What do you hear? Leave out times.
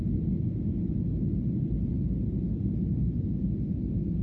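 Steady low roar of jet engines and airflow heard inside the cabin of an Airbus airliner climbing out after takeoff.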